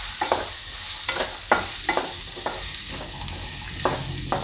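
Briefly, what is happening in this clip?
Chopped onions sizzling in hot oil in a nonstick kadai, freshly added to a spice tempering, while a spatula stirs them, scraping and tapping against the pan many times over the steady sizzle.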